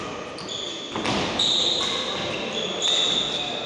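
Badminton doubles rally: rackets strike the shuttlecock about four times, and court shoes squeak briefly and high-pitched on the floor between the hits.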